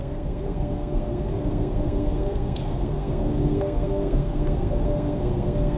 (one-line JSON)
{"title": "Warren Woods State Park, Red Arrow Highway, Sawyer, MI, USA - Train Drops", "date": "2015-02-07 15:16:00", "description": "Droplets from the partially unfrozen surface of the Galien River and low train calls in the distance.", "latitude": "41.84", "longitude": "-86.62", "altitude": "195", "timezone": "America/Detroit"}